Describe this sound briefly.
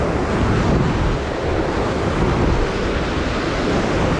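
Sea surf breaking and washing against the rocks just below, with wind buffeting the microphone.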